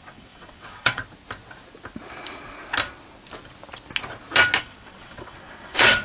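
Plastic top cover of a Bernina 930 sewing machine being set back onto the machine: four sharp clicks and knocks, the last two loudest.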